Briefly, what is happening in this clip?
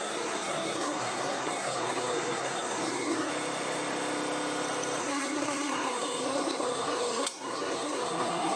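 Milling machine spindle running at raised speed, its 2 mm end mill cutting the back of the insert pocket in a steel lathe parting blade: a steady, even whine with cutting noise.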